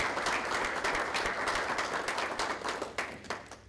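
A small group of people applauding with hand claps; the clapping thins out and stops near the end.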